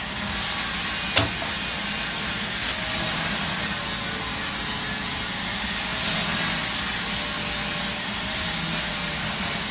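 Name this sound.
hiss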